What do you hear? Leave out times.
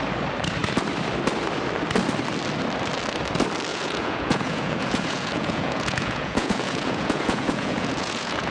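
Aerial fireworks display: an unbroken barrage of shell bursts and crackling-star pops.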